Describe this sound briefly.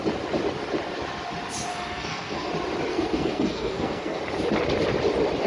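Mumbai suburban electric local train running, heard from its open doorway: a steady rumble of wheels on rail with clacks over the rail joints.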